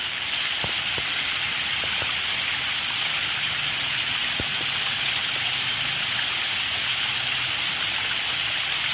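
Water running and splashing steadily down a small rock cascade, with a few faint ticks.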